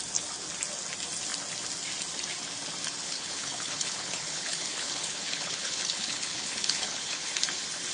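Chopped ginger sizzling in hot ghee in a small tadka pan: a steady frying hiss with many small crackles and pops.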